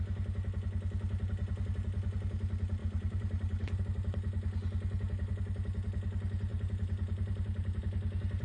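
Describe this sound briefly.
Small vehicle engine running steadily at low speed with an even, pulsing low note.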